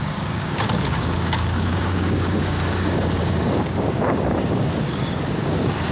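Motorcycle engine running while riding, with a steady rush of wind and road noise.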